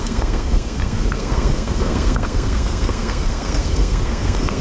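Mountain bike riding over a dirt trail: a steady rumble of tyres on the ground and wind buffeting the microphone, with scattered clicks and rattles throughout.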